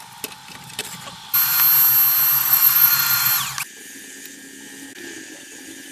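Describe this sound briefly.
Handheld cordless vacuum cleaner running steadily. It is much louder.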